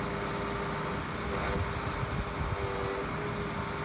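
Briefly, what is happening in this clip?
Truck engine running to drive a lorry-mounted loader crane's hydraulics as it swings and lowers a brick clamp loaded with pallets of tiles: a steady hum whose note steps slightly up and down as the crane works, with a few short knocks.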